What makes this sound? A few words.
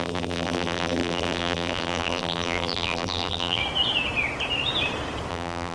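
bird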